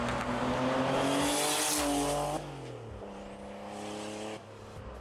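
1986 Porsche 930 Turbo's air-cooled flat-six, fitted with a big single turbo, external wastegate and free-flowing exhaust, on a hard acceleration run. The note climbs with a loud hiss over it, falls suddenly about two seconds in, and pulls on more quietly. Near the end it lifts off with a few sharp pops as the exhaust spits flame.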